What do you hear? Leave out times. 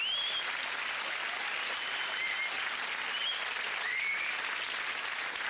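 Studio audience applauding steadily after a punchline.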